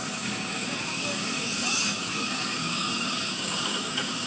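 Dental suction tip drawing air and saliva with a steady high hiss, briefly louder about two seconds in.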